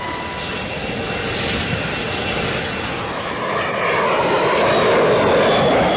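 Jet engine of the Northrop Grumman X-47B running as the drone rolls along an aircraft carrier deck: a steady roar with a high whine, which falls in pitch in the last couple of seconds as it goes past while the roar swells.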